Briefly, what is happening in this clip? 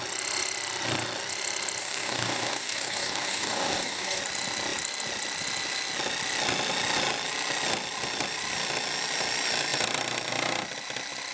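Cordless jigsaw cutting through a plywood sheet, running loud and steady.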